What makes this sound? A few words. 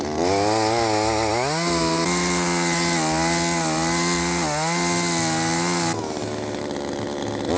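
chainsaw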